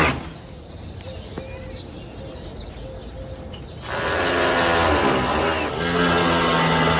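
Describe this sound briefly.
Cordless drill driving into a wooden frame beam, running in several separate bursts.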